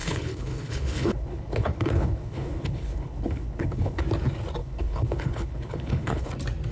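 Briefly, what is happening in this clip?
Plastic packaging being handled and unwrapped: a thin plastic bag and bubble wrap crinkling and rustling irregularly, with frequent sharp crackles.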